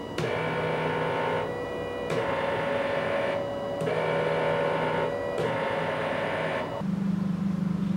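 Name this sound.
stepper motor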